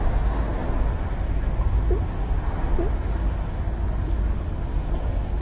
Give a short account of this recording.
ambience of a fallen cave filled with water. man who previously jumped into the cave (water if located about 5m down) swimming about in the water with a camera, randomly talking to to camera, presumably filming a review of the place. Another man flying a drone and filming the other guy. Drone getting in and out of the cave. (roland r-07)